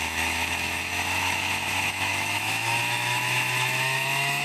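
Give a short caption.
Kubota 26cc two-stroke brush cutter engine running.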